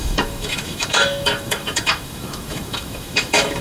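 A few small metallic clicks of a hex key working the belt-clamp bolts, with one louder click about a second in that rings briefly, and a couple of fainter ones near the end.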